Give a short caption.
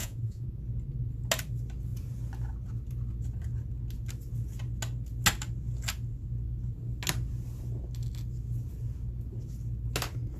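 Light clicks and taps of small plastic parts and screws being handled.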